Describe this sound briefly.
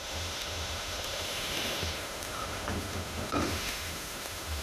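Onion-garlic paste sizzling in hot oil in a metal kadai while it is stirred with a spoon, frying until golden and the oil separates.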